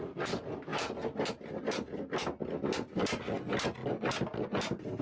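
Rough rhythmic scraping, about two strokes a second, kept up at an even pace.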